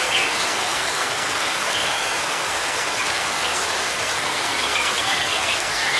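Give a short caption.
Nature ambience: a steady hiss of rain.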